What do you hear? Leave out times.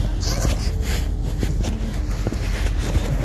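A pug's short, scattered noisy breaths and snuffles.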